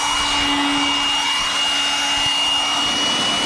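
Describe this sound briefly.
A motor starting up.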